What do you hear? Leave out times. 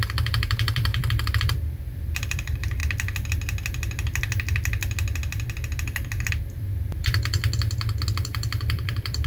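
Fast typing on a 65% mechanical keyboard in a custom CNC-machined, powder-coated, gasket-mounted case.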